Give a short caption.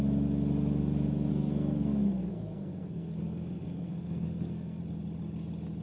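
1992 Jeep Cherokee XJ's 4.0-litre inline-six, straight-piped from the catalytic converter back, heard from inside the cab with the front windows down.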